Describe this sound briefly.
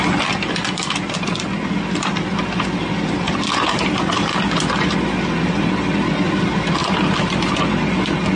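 Frozen gyoza potstickers being set one by one into a pan of stir-fry vegetables.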